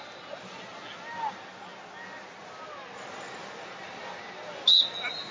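Indistinct chatter of a large arena crowd, then one loud, sharp referee's whistle blast about four and a half seconds in, its high tone trailing on faintly.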